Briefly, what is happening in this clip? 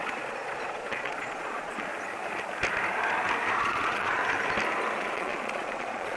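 Train running along the track.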